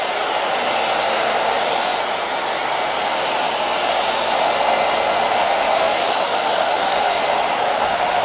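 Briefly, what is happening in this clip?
Handheld hair dryer blowing steadily to dry fresh paint on a canvas.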